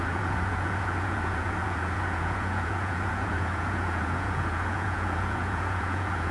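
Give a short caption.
Steady low hum with an even hiss, unchanging throughout: background noise picked up by the narrator's microphone.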